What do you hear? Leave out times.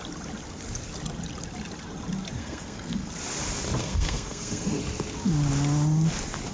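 Water and wind noise aboard a small fishing boat, with scattered light knocks. It gets louder.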